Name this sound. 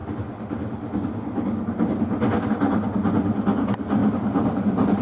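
steam train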